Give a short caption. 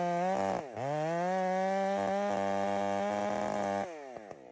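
Stihl MS 661 Magnum two-stroke chainsaw at full throttle, making the back cut through an eastern white pine trunk.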